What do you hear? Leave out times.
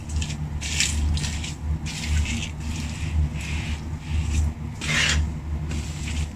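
Lug-soled leather loafers crushing and grinding french fries on a tile floor: a string of short, irregular squashing and scraping sounds, over a steady low hum.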